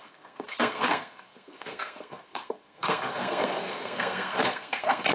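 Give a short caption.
Large cardboard box being turned and its top flaps worked open: short bursts of cardboard scraping and rustling.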